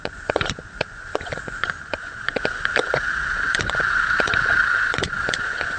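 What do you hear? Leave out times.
Road noise picked up by a camera on a moving bicycle in traffic: a rushing rumble and a steady whine, broken by many sharp knocks and rattles as the bike jolts over the uneven asphalt.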